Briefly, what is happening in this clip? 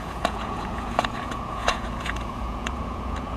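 SANY hydraulic excavator's diesel engine running steadily.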